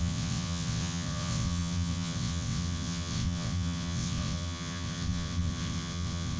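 A steady low engine hum, like a motor idling.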